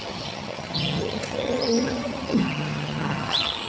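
A cow lowing once, a call of about a second that falls in pitch, a little past halfway, with birds chirping around it.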